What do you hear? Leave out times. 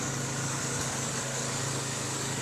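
Small engine running at a steady speed under a steady hiss.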